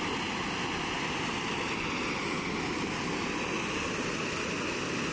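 Floodwater of a swollen stream rushing and churning over a drop: a steady noise of turbulent water.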